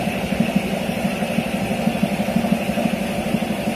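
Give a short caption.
Two-head automatic servo liquid filling machine running.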